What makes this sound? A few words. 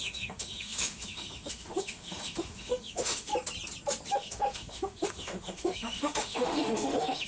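rooster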